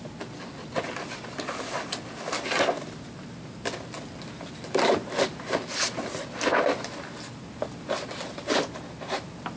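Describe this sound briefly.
Cardboard shoe box being handled and opened: scattered scrapes, crackles and tearing sounds.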